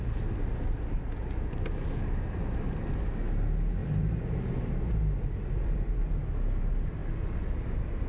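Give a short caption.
Car driving slowly on a snowy road: steady low road and engine rumble, with the engine note holding steady for a stretch.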